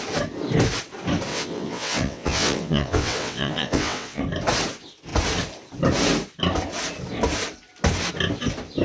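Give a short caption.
Heavily pregnant sow near farrowing grunting and moving about in her pen, over repeated scraping strokes of a broom sweeping the floor.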